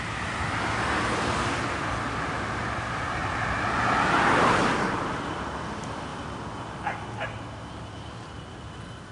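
Street traffic, with a vehicle passing close by: its noise swells to a peak about four and a half seconds in, then fades away. Two short clicks come a little later.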